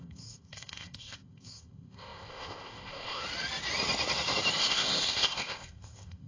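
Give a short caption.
Electric RC rock crawler's drivetrain (Fusion Pro motor and VFD two-speed transmission) whining under load as it crawls over rocks.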